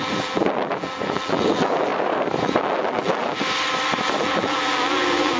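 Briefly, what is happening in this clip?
Shantui crawler bulldozer's diesel engine running steadily under load as it pushes a blade-full of dirt and rocks.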